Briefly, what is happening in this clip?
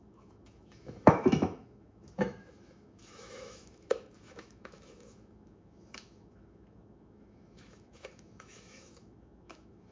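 Metal measuring cup and spatula knocking and scraping against a stainless steel mixing bowl while thick cake batter is scooped out.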